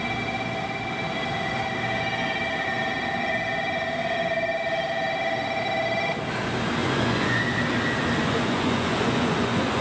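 Stationary electric train at a station platform: a steady whine of several fixed tones over a hiss. The tones cut off suddenly about six and a half seconds in, leaving a broader rushing noise.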